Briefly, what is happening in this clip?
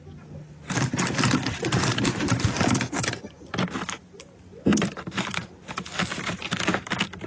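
Pens being slid into and out of the pockets of a leather pen case: leather rubbing, pen clips and keychain charms clicking and jangling, in short irregular bouts of handling noise with brief pauses between.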